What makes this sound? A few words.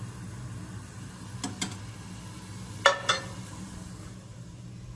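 cooking pot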